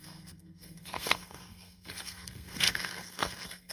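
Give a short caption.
Paper banknotes rustling as a stack of dollar bills is shuffled and sorted by hand, in several short crisp rustles.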